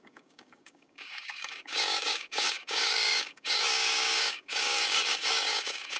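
Sewing machine top-stitching: from about a second in it runs in five or six short spurts, stopping and starting between them.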